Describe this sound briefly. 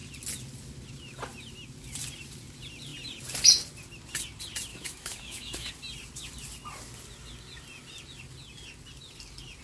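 Backyard chickens clucking and chicks peeping on and off as they scratch and peck for food, over a steady low rumble.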